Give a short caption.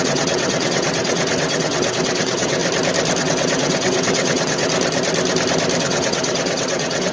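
Feiyue nine-needle commercial embroidery machine running, its needle bar stitching in a fast, steady rhythm that goes on without a break.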